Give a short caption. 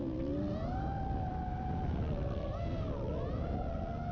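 FPV racing quadcopter's motors and propellers whining over wind rush, the pitch rising and falling constantly with throttle.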